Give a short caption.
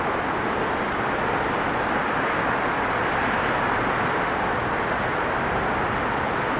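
Steady, even roar of city traffic and a distant train approaching, with no single pass or horn standing out.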